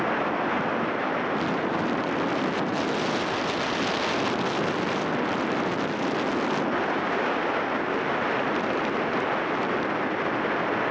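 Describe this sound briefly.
Wind rushing over the microphone of a camera on a moving Yamaha XTZ 750 Super Ténéré motorcycle, a steady loud roar of wind and road noise with the bike's parallel-twin engine running underneath.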